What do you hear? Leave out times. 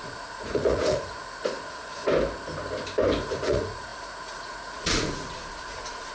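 Kitchen storage door being opened and shut while things are moved about.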